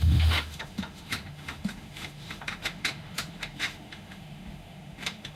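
An uneven run of sharp clicks, about three or four a second, as fuse-box switches are flicked in the dark in a failed attempt to restore power after the fuses have blown. A couple of low thumps open the run, and a short rush of noise comes near the end.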